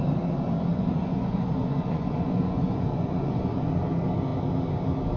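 Steady low hum and rumble of a cruise ship's machinery and ventilation heard inside a small cabin bathroom, even and unchanging.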